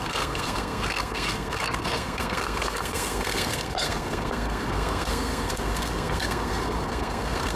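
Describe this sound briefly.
Small scissors snipping along the edge of thin paper glued to an envelope flap, trimming off the excess in a run of short, faint, irregularly spaced cuts.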